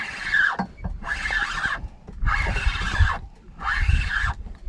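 Penn 4000 spinning reel whirring under load as line is wound in against a fish, in repeated bursts of a little under a second, about one every second and a bit.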